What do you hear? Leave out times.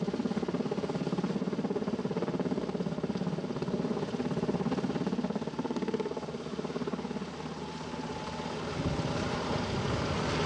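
Helicopter rotor and engine noise overhead, steady and continuous, as the helicopter hovers and lifts a heavy sling load on a long line.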